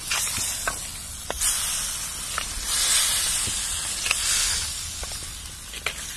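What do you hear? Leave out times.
Cow legs sizzling in a clay pot over a wood fire, with a metal spoon scraping and clinking as it stirs them.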